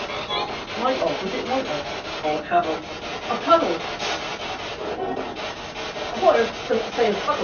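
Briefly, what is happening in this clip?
Spirit box sweeping through radio stations: a steady hiss of static chopped by the rapid scan, with brief voice-like fragments breaking through a few times.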